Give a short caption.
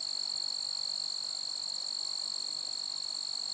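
Insects singing.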